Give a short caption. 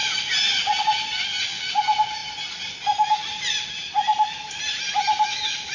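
Birds calling.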